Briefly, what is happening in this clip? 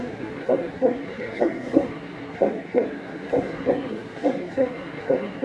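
Two fists pounding together, played back as a steady heartbeat.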